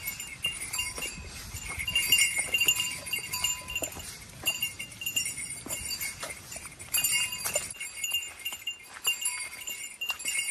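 A bear bell jingling on and off with the hiker's steps, the small brass bell worn to warn bears off the trail.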